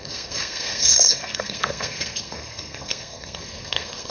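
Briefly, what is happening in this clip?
Macaque monkeys close to the microphone: scattered light clicks and taps.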